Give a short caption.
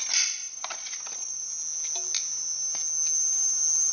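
A steady, high-pitched chorus of insects, with scattered light clicks and knocks as pieces of sugarcane are laid in a pot over fish.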